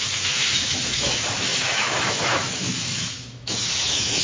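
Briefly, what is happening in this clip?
Compressed air from a blow gun hissing steadily over a dirt late model's engine, blowing it clean.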